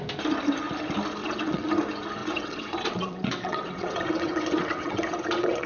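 Water poured from a jug into a copper kettle, a steady filling stream.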